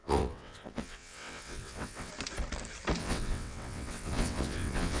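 Mountain bike riding a rough descent over rock and wooden boardwalk: tyres rumbling, with the chain and bike parts rattling and clattering. A high, stuttering squeal comes and goes through the middle.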